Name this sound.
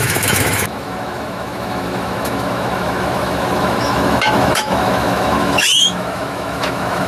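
machine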